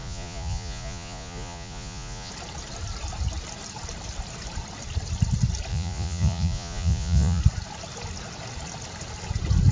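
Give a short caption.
Steady trickling of running water.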